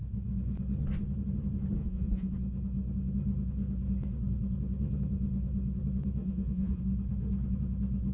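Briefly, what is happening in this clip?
Steady low mechanical hum inside the cockpit of a stationary electric race car, opening with a sharp knock.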